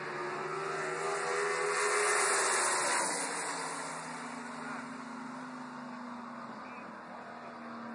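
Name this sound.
race car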